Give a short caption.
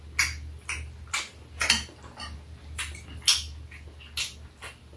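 Metal chopsticks and a spoon clicking and scraping against bowls and a metal tray while eating, in irregular sharp ticks, over a steady low hum.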